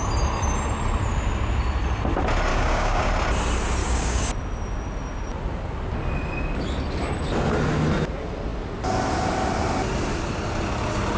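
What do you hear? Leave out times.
Heavy city street traffic: buses, vans and cars running close by with a steady low rumble, heard from a bicycle riding among them.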